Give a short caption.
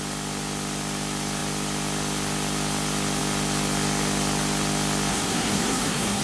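Steady hiss with a low electrical hum from the microphone and room, with no other sound standing out.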